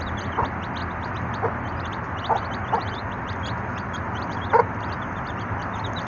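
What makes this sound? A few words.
chicken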